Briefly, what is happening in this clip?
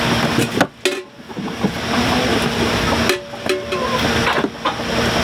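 Goat being hand-milked into a steel pail: a few irregular, sharp squirts and knocks against the pail, with a steady hum in the background. Only a little milk is left in the udder, so the streams are sparse.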